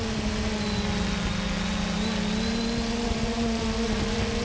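The electric motors and propellers of a 3DR Solo quadcopter drone run in flight, heard from the GoPro mounted on the drone. It makes a steady buzzing hum over a broad hiss, and the pitch shifts slightly as the motors adjust.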